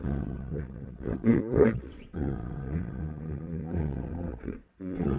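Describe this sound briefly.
Mating pair of tigers growling.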